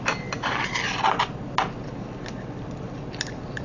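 Sharp clicks and scrapes with a short crackly rustle about a second in: fried chicken and chopsticks being handled close to the microphone.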